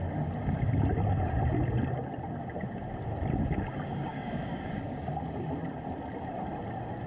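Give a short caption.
Underwater sound of scuba divers breathing through regulators.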